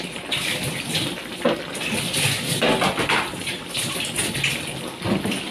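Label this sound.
simmering stew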